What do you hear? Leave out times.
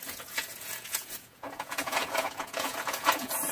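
Rustling and crinkling of scrapbooking supply packets being rummaged through by hand.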